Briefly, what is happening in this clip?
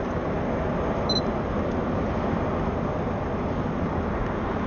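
Steady outdoor ambience at an elevated railway station.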